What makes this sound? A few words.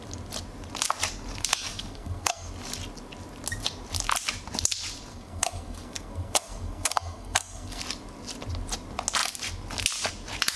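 slime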